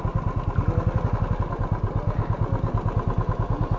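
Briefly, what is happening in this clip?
Royal Enfield Bullet 350's single-cylinder engine running at low revs with a steady, even, rapid beat.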